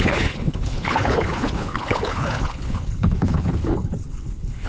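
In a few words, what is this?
kayak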